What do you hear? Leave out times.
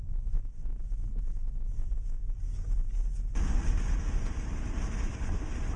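Car cabin road noise: a steady low rumble with wind buffeting the microphone.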